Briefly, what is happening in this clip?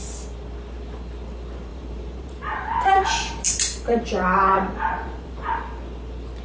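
A woman's voice in short, quiet bursts with pauses between, too soft for the words to be made out.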